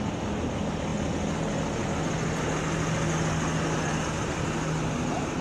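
Diesel engine of a Hino RN285 coach pulling away slowly: a steady low engine drone that swells a little midway and eases as the bus moves off.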